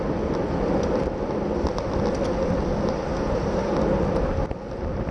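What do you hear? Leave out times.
Steady wind rush buffeting the microphone of a camera on a bicycle at racing speed, with tyre and road noise underneath and a few faint ticks.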